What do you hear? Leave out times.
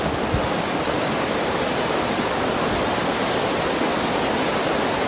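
Mountain stream and small waterfalls rushing through a rocky gorge.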